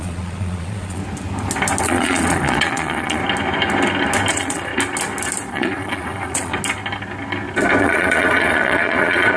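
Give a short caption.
Marbles running through a marble run.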